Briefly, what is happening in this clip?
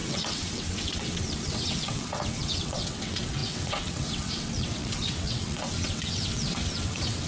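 A flock of Eurasian tree sparrows feeding on seed, with many short chirps and quick taps of beaks on plastic scattered throughout, over a low background rumble.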